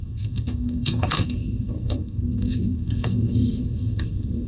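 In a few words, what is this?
tape runner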